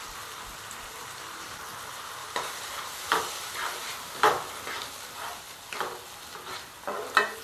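Spiced masala sizzling gently in a non-stick kadai on low flame, with a dollop of beaten yogurt just added. From about two seconds in, a spatula scrapes and stirs the yogurt through it in quick strokes, about two a second.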